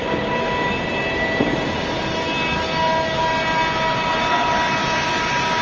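Steady machinery drone in a heat-treatment plant: dense noise with several steady whining tones held throughout, and one brief knock about one and a half seconds in.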